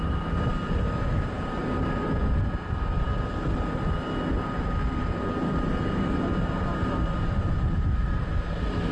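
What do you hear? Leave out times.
Open-top double-decker bus driving along, heard from its open upper deck: a steady engine and drivetrain drone with a constant high whine, under heavy wind buffeting on the microphone.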